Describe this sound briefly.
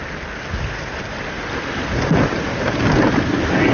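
Steady sea surf washing on rocks, with wind on the microphone.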